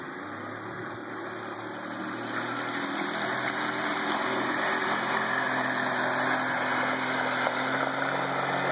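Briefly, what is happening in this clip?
A 40-horsepower outboard motor driving a 20-foot wooden Carolina dory under way.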